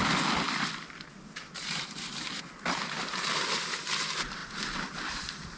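Nylon tent fabric rustling and crinkling as it is shaken out and folded by hand, louder in the first second and then softer, with one sharp click about three seconds in.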